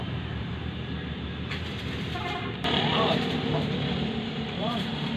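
A steady low mechanical hum with indistinct voices over it, growing louder from about two and a half seconds in.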